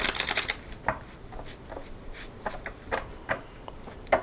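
Tarot cards being shuffled and handled: a quick dense run of card flicks in the first second, then scattered light clicks and taps of the cards.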